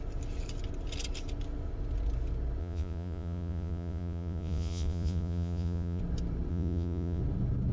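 Printed paper pages rustling and crinkling as they are handled and leafed through, in short bursts about one and a half and four and a half seconds in, over a steady low rumble in a car cabin.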